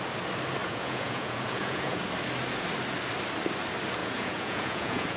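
Steady rush of surf and choppy inlet water with wind buffeting the microphone, under a low hum of boat engines. One short tap a little past the middle.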